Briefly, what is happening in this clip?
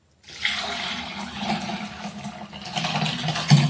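Curdled milk, whey with chhena curds, poured from a bowl into a cotton cloth over a large vessel.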